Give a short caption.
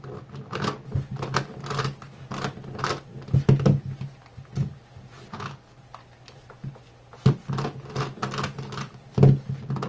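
Plastic Rex Cube puzzle being turned fast by hand: quick runs of clicking, clacking corner turns, broken by short pauses.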